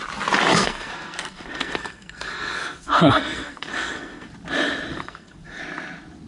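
A winded hiker breathing heavily, with exhales about every one and a half seconds, the strongest about three seconds in.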